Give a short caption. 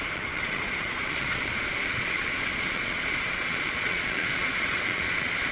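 Whitewater rapids rushing steadily, an even hiss of moving water heard from a kayak sitting in the current.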